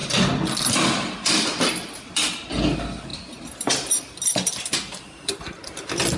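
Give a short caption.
Keys jangling and clicking in the lock of a metal security door as it is unlocked: a string of sharp metallic clicks and rattles.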